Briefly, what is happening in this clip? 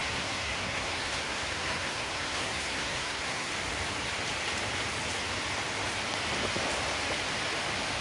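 A steady hiss throughout.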